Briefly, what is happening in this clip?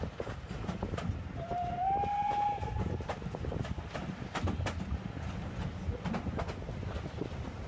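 Steam-hauled heritage train running, heard from an open carriage window: a steady rumble of the coaches with irregular clicks and knocks from the wheels over the rail joints.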